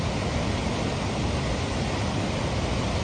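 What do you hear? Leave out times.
Muddy floodwater rushing and churning in a loud, steady wash of noise.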